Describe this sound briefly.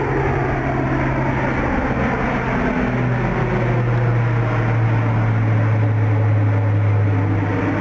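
Airbus A400M Atlas's four TP400 turboprops at take-off power: a steady low propeller drone that grows louder as the aircraft takes off and climbs toward the microphone.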